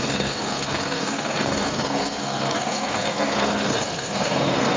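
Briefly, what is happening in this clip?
Aérospatiale SE 313B Alouette II helicopter running before take-off.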